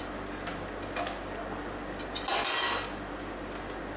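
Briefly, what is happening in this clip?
Metal cookware clinking and clattering.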